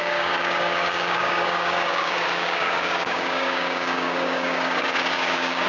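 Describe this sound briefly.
Distant aerial fireworks bursting.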